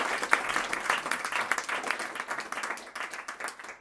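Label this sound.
audience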